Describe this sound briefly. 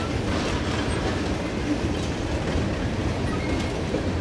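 Freight train tank cars and boxcars rolling slowly past, a steady rumble of steel wheels on rail with clickety-clack over the rail joints and occasional faint wheel squeaks.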